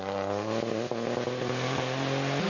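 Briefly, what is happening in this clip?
Rally cars, among them a Peugeot 208 Rally4, passing one after another on a tarmac stage. Each engine revs hard, its pitch rising and falling over and over through gear changes and lifts for the corner.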